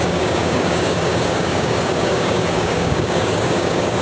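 Steady rush of airflow over a glider's canopy and fuselage, heard from inside the cockpit on aerotow, with a faint low hum underneath.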